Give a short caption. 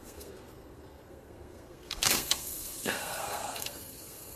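A feeder rod being cast.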